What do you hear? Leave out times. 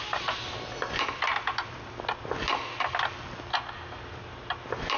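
Hand wrench loosening a clutch hydraulic line fitting at a line block, giving short, irregular bursts of metallic clicks and clinks.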